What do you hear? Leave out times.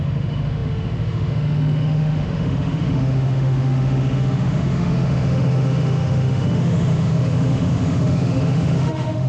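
Diesel train approaching.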